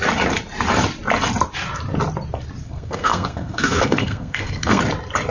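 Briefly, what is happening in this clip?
Thick mustard-greens saag, thickened with maize flour, being stirred and mashed with a metal ladle in a stainless-steel pan. Faint, irregular wet squelching and scraping strokes keep coming.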